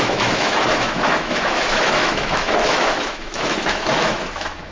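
Plastic shopping bag rustling and crinkling in a steady run of handling, swelling about once a second, as groceries are unpacked onto a kitchen counter.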